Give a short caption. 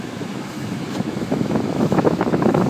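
Inside the cabin of a 2004 Volkswagen Passat TDI moving slowly.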